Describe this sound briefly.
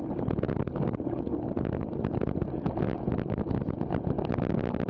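Cyclo-cross bike ridden fast over a dirt and grass course: a steady rush of wind on the on-board camera's microphone and tyre noise, with frequent knocks and rattles from the bike over the bumps.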